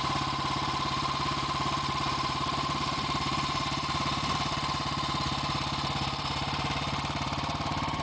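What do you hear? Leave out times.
1967 BSA 350 single-cylinder motorcycle engine idling at a fast, steady tickover.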